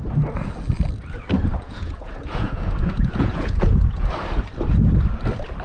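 Wind buffeting the microphone and water against the boat's hull, broken by irregular knocks and rubs from handling the rod and reel while a fish is being fought.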